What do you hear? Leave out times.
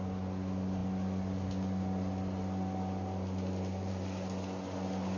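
ECHO 58-volt cordless lawn mower's brushless motor and spinning blade running at a steady speed as it cuts grass.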